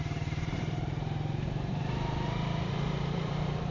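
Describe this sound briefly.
Small motorcycle engine running steadily while riding over a dirt road, its note lifting slightly late on. Spells of fast clicking rattle come and go over the engine.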